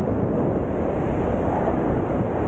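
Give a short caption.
Steady rushing wind noise as freefall airflow buffets the camera's microphone during a wingsuit flight.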